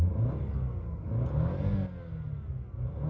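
BMW car engine revved in Park, its pitch climbing and falling back about three times, the revs reaching about 6,000 rpm near the end.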